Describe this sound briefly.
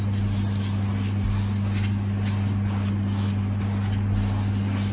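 A wide brush swept back and forth across a sheet of printmaking paper, wetting it with water: soft, irregular swishing strokes over a steady low electrical hum.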